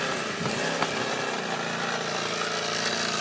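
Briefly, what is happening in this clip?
Motorcycle engine running and revving, its pitch wavering up and down.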